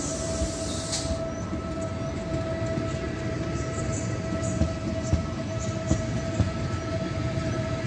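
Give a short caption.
CP Alfa Pendular (class 4000 Pendolino) electric tilting train pulling out of the station, its traction equipment giving a steady whine over a rolling rumble.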